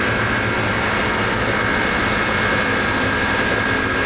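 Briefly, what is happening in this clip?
Electric tram running at steady speed on open track, heard from inside the car: a continuous rumble of wheels on rails with a steady high whine over it.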